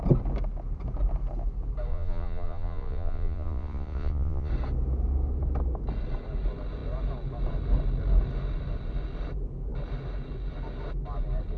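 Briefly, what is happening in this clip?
Car cabin noise picked up by a dashcam while driving slowly on a rough dirt road: a steady low rumble of tyres and suspension.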